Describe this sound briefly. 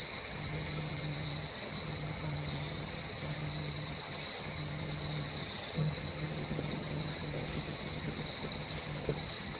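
Crickets trilling steadily.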